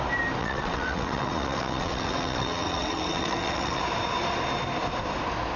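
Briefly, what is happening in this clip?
TriMet MAX light rail train pulling away from the platform on street-running track, its electric traction motors whining up in pitch as it gathers speed over steady wheel-on-rail noise.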